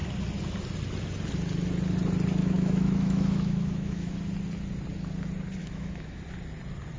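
Small motorcycle engine running while under way. It grows louder about one and a half seconds in, then eases off again.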